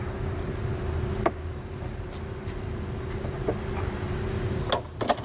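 Hand snips cutting through the plastic honeycomb grille of a car's front bumper fascia: a few sharp cracks as the plastic gives, the loudest two near the end.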